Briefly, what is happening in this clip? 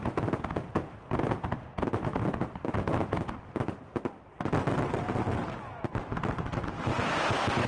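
Fireworks display: a dense, rapid barrage of bangs and crackles from bursting aerial shells.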